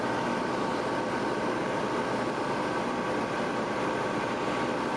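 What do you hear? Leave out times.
Ultralight aircraft engine and propeller running steadily in flight, heard from inside the cockpit as a constant drone of several tones over rushing air noise. The sound dips briefly.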